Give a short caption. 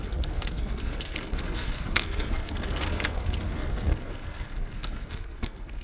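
Mountain bike ridden along a dirt singletrack, heard from the rider's camera: tyres rolling over the dirt with a steady low rumble, while the bike rattles and clicks over bumps and roots.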